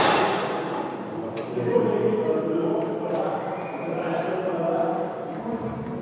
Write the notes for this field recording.
Longuenesse - Pas-de-Calais, Centre de détention, ambiance